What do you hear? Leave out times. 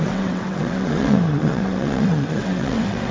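Snowmobile engine running as the machine rides across lake ice, its pitch rising and falling with the throttle.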